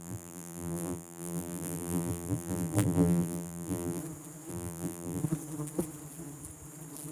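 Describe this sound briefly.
Bees buzzing steadily in a swarm around honeycomb being broken open by hand during a honey harvest, with scattered knocks and scrapes from the comb being handled.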